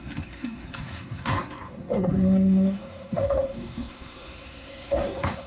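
Kitchen knife clicking and knocking against a wooden chopping board and butter wrapper, a few separate sharp knocks, with a brief low hum about two seconds in.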